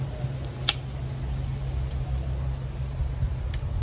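Steady low rumble throughout, with one sharp metallic click about a second in and a fainter one near the end as pliers work a piece of wire hanger.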